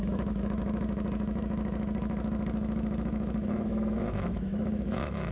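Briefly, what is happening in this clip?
Indian FTR 1200's V-twin engine running through a Toce aftermarket exhaust. It idles.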